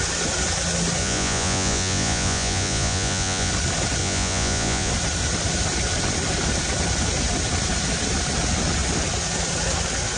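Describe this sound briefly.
An engine running steadily while an auger loads granular nitrogen-sulfur fertilizer into a semi trailer. The fertilizer prills pour with a continuous rush, and wind buffets the microphone.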